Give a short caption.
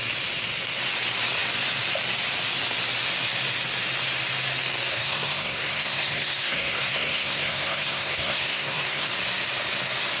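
Chopped raw bacon sizzling gently in a skillet as it starts to cook, the pan not yet very hot.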